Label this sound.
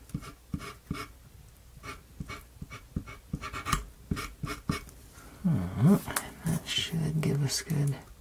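marker strokes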